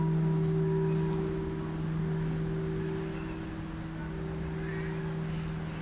Wittmund, Deutschland - Bells of Wittmund / Glocken in Wittmund
Wittmund, Glocken, Kirche, Kirchenglocken, Ostfriesland, Niedersachsen, Deutschland, Europa, 14:00 Uhr, bells, church, church bells, East Frisia, Lower Saxony, Germany, Europe, 12:00 am